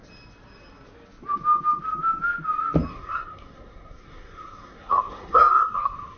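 A person whistling a short tune in two phrases, one pure wavering note line with pauses between. A sharp knock sounds about three seconds in, and a lighter tap partway through the second phrase.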